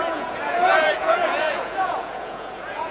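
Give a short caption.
Boxing arena crowd shouting and calling out, many voices overlapping.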